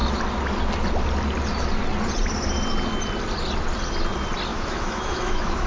Nagozelo do Douro, Portugal - Manha ao lado do Douro, Nagozelo
Manha em Nagozelo do Douro. Mapa Sonoro do Rio Douro. Morning next to the Douro river in Nagozelo do Douro. Douro River Sound Map
8 August 2010